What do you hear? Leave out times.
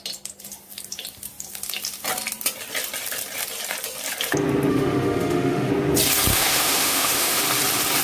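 Cooking oil heating in an aluminium kadai, crackling and spitting more and more.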